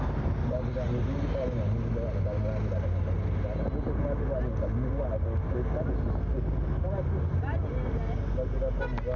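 Road traffic on a busy main road with wind rumbling on the microphone, and indistinct voices of people nearby.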